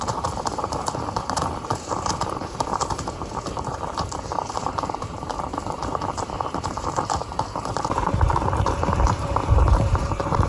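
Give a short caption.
Stainless steel stovetop coffee percolator bubbling and gurgling as the water boils and starts to perk up its central tube. A steady bubbling with many small pops and clicks.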